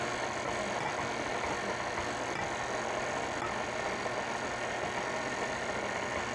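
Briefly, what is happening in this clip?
KitchenAid Classic tilt-head stand mixer running steadily as dry ingredients are spooned into the cake batter.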